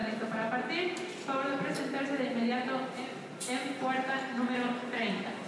Benito Juarez International Airport - Mexico
Ambiance hall d'embarcation
7 October 2019